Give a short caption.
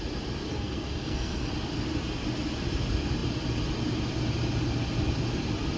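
DB Class 101 electric locomotive moving slowly through the station.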